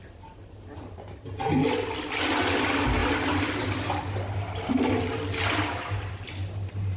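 Dual-flush toilet flushing: a rush of water starts a little over a second in, runs steadily for a few seconds and tapers off near the end, with a dull thump partway through.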